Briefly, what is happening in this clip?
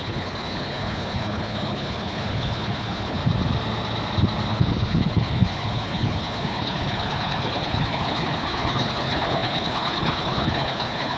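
Heavy diesel truck engines running as big trucks drive slowly past at close range.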